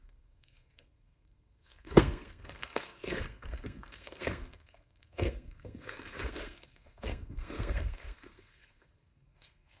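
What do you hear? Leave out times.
Hands kneading, pressing and folding a large lump of glossy slime mixed with clay: sticky squishing and crackling as it is squeezed and pulled apart, in irregular bursts with a few short pauses.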